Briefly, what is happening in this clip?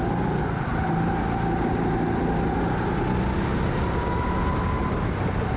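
Go-kart engine running at speed, heard from the driver's seat.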